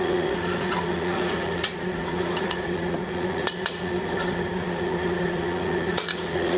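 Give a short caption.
Metal spatula clanking and scraping against a wok during stir-frying.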